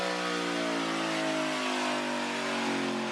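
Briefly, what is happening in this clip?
Twin-turbocharged 5.0 Coyote V8 of a 2019 Mustang GT winding down on a chassis dyno after a full-throttle pull.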